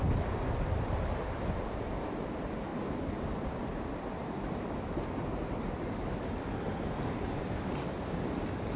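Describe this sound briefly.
Mountain stream rushing over rocks and boulders, a steady wash of water noise, with a few brief low buffets of wind on the microphone.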